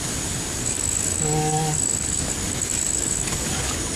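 High-pitched steady chirring of insects, with a pulsing trill on top from about half a second in until near the end.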